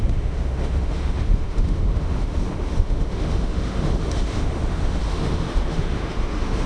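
Wind buffeting the microphone of a seat-post-mounted bicycle tail-light camera while riding along a road: a steady, fluttering low rumble.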